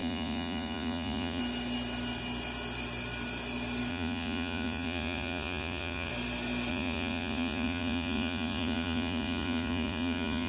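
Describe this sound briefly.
Bench grinder running with a wire wheel scrubbing rust off the steel toothed hook jaw of an old Ridgid pipe wrench.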